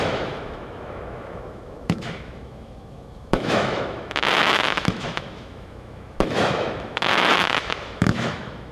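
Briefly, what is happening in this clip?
Phantom Phantasm Premier, a 20-shot consumer fireworks cake, firing.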